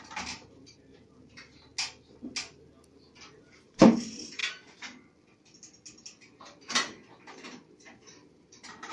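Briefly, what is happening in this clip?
Manual rotary screen-printing press being worked by hand: irregular metal clicks and knocks as a screen print head is swung up and down.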